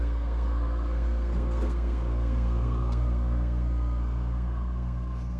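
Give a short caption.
Twin 150-horsepower Yamaha outboard motors running at slow trolling speed, a steady low engine hum.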